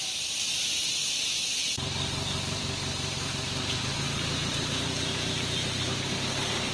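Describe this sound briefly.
Toyota Innova MPV driving slowly along a dirt track: a steady low engine hum, joined by broader tyre noise over the dirt.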